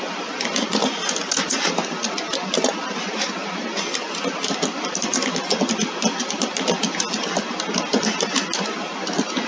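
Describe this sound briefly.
Typing on a computer keyboard: irregular clicking keystrokes with short pauses between bursts.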